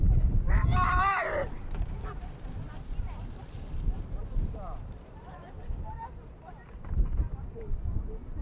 recorded on the top of Sniezka mountain. Hiding behind a small building in order to avoid heavy wind (wasn't able to avoid some clipping and distortion). Tourists walking around, man pulling an upset dog, tiny shards of snow hitting the recorder. (sony d-50)
22 January